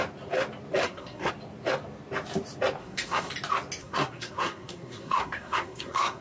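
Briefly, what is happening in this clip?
Close-miked eating of warm vegetable noodle soup.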